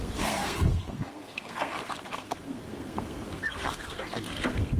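Water splashing in several short bursts as an Indian spectacled cobra is hooked and lifted out of a pond, its body dragging through the surface.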